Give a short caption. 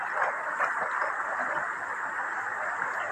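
A shallow river runs steadily over stones, with a Rottweiler splashing as it wades through the water.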